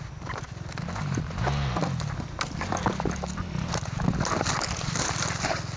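Footsteps crunching and knocking on a rocky dirt track, with a distant enduro dirt bike's engine rising and falling in pitch underneath.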